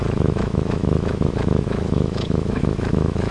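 A domestic cat purring steadily right up against the microphone, a fast, even low rumble.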